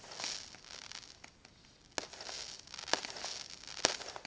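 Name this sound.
fireworks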